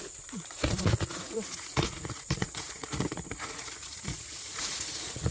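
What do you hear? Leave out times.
A steady high-pitched insect drone.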